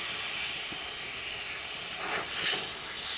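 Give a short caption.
Gas torch flame hissing steadily against a cast-iron bearing cap as it melts the old babbitt lining out of a steam engine main bearing.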